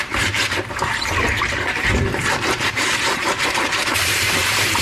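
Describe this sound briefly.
Kitchen tap water running into a stainless-steel sink and over vegetables being washed in a bowl, turned on and off several times. During the pauses there are a few sharp knocks.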